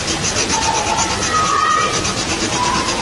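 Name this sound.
paintbrush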